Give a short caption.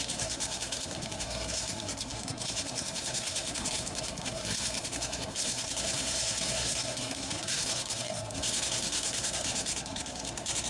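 Laser engraver running while it burns a stipple texture into an airsoft part: a steady machine hum under a fast, crackling hiss.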